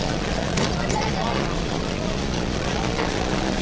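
Mumbai suburban electric local train pulling into a station: a steady rumble with a constant low hum, mixed with the chatter of a crowd of passengers.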